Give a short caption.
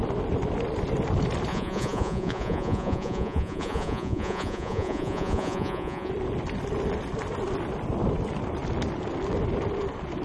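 Mountain bike descending a dirt and gravel trail, heard from a helmet camera: wind rumble on the microphone, tyres on loose ground and the bike rattling, with a wavering hum throughout.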